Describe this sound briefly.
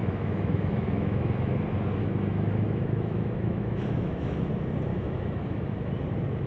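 CC206 diesel-electric locomotive running at low speed as it hauls a railway crane train over the yard tracks: a steady engine rumble with wheel and rail noise.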